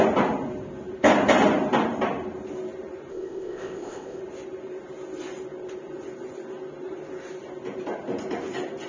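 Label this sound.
metal clatter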